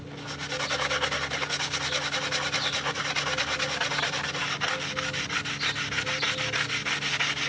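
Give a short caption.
Sandpaper on a hand sanding block rubbed quickly back and forth over the gasket face of a cylinder head, scuffing off old head-gasket residue to prepare the surface for a new gasket. The strokes run fast and steady.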